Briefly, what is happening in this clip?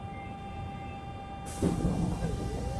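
Osaka Municipal Subway 70 series linear-motor train braking to a stop.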